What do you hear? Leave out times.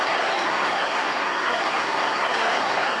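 Wood-chip trailer being unloaded on a mill's truck dumper: heavy machinery running steadily.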